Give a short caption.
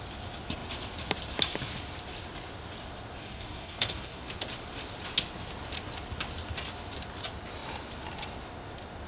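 Horses' hooves striking the arena footing as they run, heard as scattered, irregular sharp knocks, over a steady low wind rumble.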